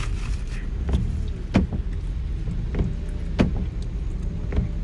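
Car cabin noise while driving: a steady low rumble, with short knocks or clicks every half second to second.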